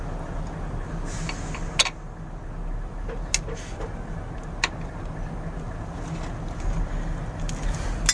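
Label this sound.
driveshaft flange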